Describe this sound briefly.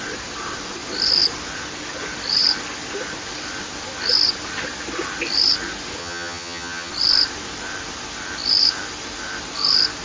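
Night insects chirping.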